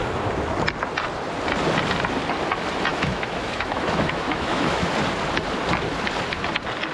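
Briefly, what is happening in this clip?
Steady rush of shallow whitewater around a poled canoe, with wind buffeting the microphone. Many short, sharp clicks and knocks are scattered through it.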